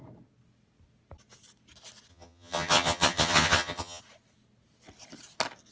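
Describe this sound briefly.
Hands pulling open plastic surprise eggs and handling small toy train engines: irregular bursts of rustling, scraping and tearing noises with quiet gaps between them.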